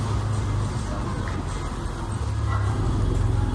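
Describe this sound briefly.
Ferrari 488 GTB's twin-turbo V8 running at low speed as the car rolls slowly by close up, a steady low rumble.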